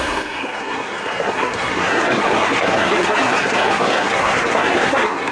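Steady, even hiss of water, like rain or running water, with a brief dip about five seconds in.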